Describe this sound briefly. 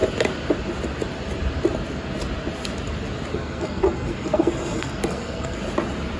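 Plastic food containers being handled and set down on a kitchen counter: scattered light clicks and taps over a steady low hum.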